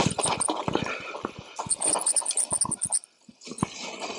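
Mountain bike rolling down a rough trail: a string of knocks and rattles from the bike over the ground, with a run of fast high-pitched ticking for about a second in the middle that cuts off sharply into a brief lull.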